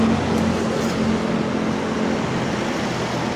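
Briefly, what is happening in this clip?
Steady city traffic.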